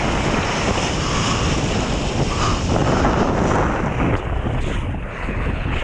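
Wind buffeting the action-camera microphone over the rush and splash of water under a kitesurfing surfboard planing through chop.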